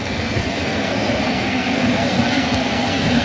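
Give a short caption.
Regional electric multiple unit rolling across a railway bridge.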